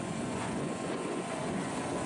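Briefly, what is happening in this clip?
A 2008 John Deere 317 skid steer's 61-horsepower four-cylinder turbo diesel runs at working revs while the loader is driven and its bucket lowered.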